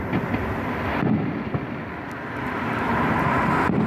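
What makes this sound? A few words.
fireworks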